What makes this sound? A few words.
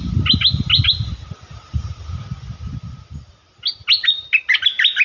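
bulbul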